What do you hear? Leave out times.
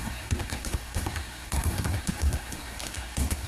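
Typing on a computer keyboard: irregular key clicks in short runs with brief pauses between them.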